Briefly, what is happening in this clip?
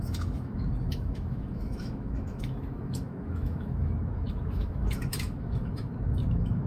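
Cutlery and a plate in use while steamed chicken is pulled apart: scattered light clicks and clinks of forks against the dish. A steady low hum runs underneath.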